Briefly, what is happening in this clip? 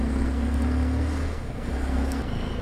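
Honda CBR250R's single-cylinder engine through its stock exhaust, heard from the rider's seat while riding.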